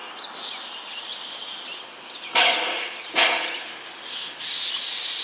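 Metre-gauge steam tank locomotive standing at the platform: two sharp puffs of steam about a second apart midway, then a steady hiss of escaping steam over the last second.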